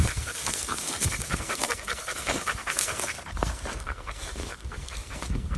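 Working kelpie panting rapidly and steadily, out of breath from working sheep.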